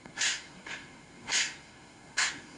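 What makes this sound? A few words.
smartphone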